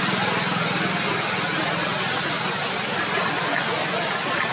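Steady outdoor background hiss with a low hum that fades over the first second or two, and a few faint ticks in the second half.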